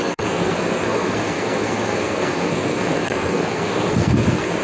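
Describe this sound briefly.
Steady, even background noise, with a few soft low thumps.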